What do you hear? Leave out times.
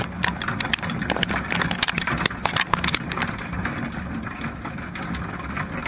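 Muffled underwater sound picked up by a GoPro in its housing inside a crab pot: a steady low hum with many sharp clicks and scrapes as crabs crawl over the wire pot and the camera.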